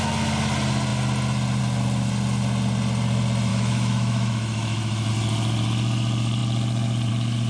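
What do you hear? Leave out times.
Engine of a full-track swamp buggy running as it drives across the marsh.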